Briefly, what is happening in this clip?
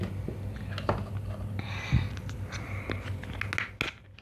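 Handling noise in a kitchen: a few sharp knocks.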